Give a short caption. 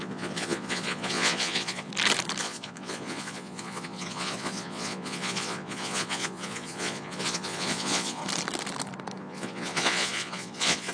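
Clear plastic bags crinkling in irregular bursts as the toys inside them are handled and turned over.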